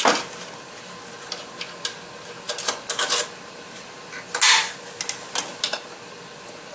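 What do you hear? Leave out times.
Ratchet wrench clicking in short, irregular spells, with metal clinks from the tool and bolts, as the throttle body's retaining bolts are undone.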